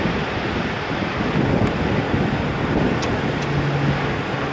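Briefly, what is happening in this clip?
Wind gusting on the microphone over a steady wash of ocean surf breaking on the beach.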